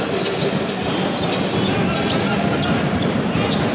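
Live basketball game sound in an arena: a ball bouncing on the hardwood court over a steady crowd murmur.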